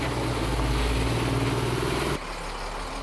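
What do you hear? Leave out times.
Diesel engines of heavy construction machinery, dump trucks and a bulldozer, running, in several short clips cut together.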